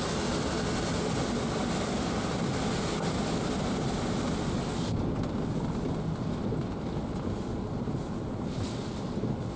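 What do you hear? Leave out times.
Hurricane-force wind and heavy rain buffeting a car as it drives on a soaked road, heard from inside the car: a loud, steady rushing noise.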